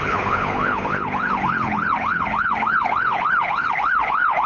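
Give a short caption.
Heavy trucks and traffic passing close by, engines running and tyres on the road.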